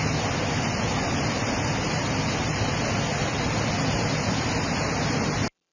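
Floodwater torrent rushing through a town street: a steady, even rushing noise that cuts off abruptly near the end.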